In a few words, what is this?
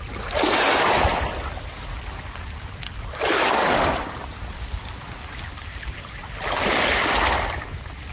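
sea waves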